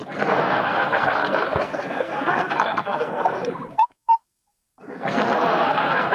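Loud, continuous laughter that breaks off about three and a half seconds in. Two short, sharp squeaks follow, and the laughter resumes about a second later.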